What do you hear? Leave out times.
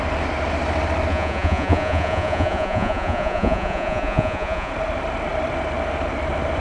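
A Honda's engine running steadily with road and wind noise while travelling at moderate speed, a constant drone with one steady tone held throughout.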